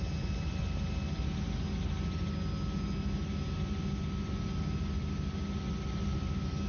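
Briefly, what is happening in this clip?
Helicopter in steady flight: a loud, unchanging low rotor and engine drone with a few steady high whining tones over it.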